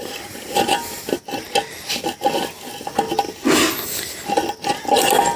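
Steel bearing housing being worked by hand onto a rotavator side-disc shaft: metal scraping and rubbing with light clinks, louder clattering about three and a half seconds in and again near the end.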